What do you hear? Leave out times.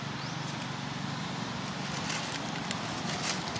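Dry leaves rustling and crackling as a macaque forages in the leaf litter.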